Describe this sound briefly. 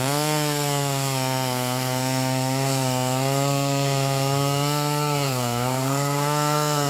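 Stihl 056 AV two-stroke chainsaw cutting through dry logs at full throttle, its revs sagging slightly under load.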